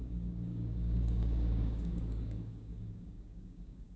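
A few faint, small clicks of a thin steel wire probing inside a half euro lock cylinder, over a low steady hum.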